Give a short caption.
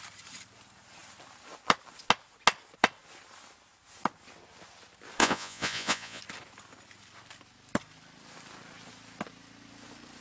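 An axe splitting firewood on a chopping block: a run of sharp, irregular cracks and knocks as blades strike the logs and split pieces fall.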